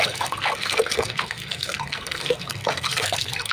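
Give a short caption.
Water splashing and sloshing in a plastic basin as a hand swishes through it to rinse soil from a lemon cutting's roots.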